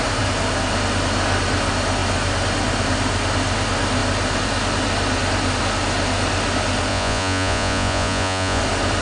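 Tormach CNC lathe running its spindle at speed, a steady mechanical hum and hiss, while a cubic boron nitride insert takes a light test cut on a hardened steel dowel pin.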